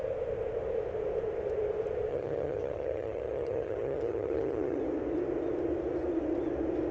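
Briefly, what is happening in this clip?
A steady rushing noise, slowly rising and falling in pitch, over a low rumble.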